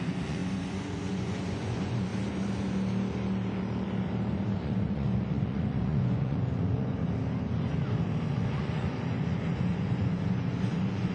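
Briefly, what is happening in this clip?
A pack of dirt-track stock cars racing, many engines running together in a loud, steady din.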